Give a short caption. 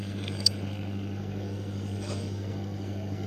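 A small boat's engine running steadily at a constant pitch.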